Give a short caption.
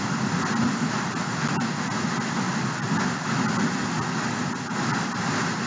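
Steady background noise, strongest low down.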